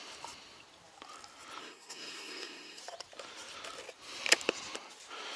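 Rustling and light knocks of things being handled, with a sharp click about four seconds in.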